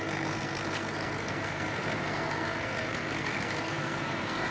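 HMT 5911 tractor's diesel engine running steadily while working a super seeder in the field.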